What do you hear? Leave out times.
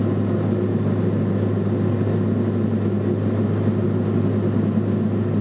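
Cabin noise of a Cessna Silver Eagle 450 in flight, its Rolls-Royce 250 turboprop engine and propeller giving a steady, unchanging drone with a deep hum and fainter higher tones above it.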